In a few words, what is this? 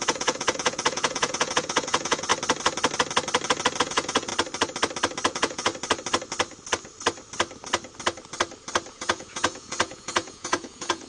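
burner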